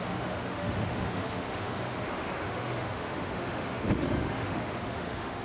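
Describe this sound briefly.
Steady outdoor noise of wind on the microphone and the high, flowing river.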